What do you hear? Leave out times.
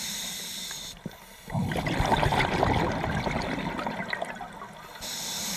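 A scuba diver breathing through a regulator underwater: a short hissing inhale.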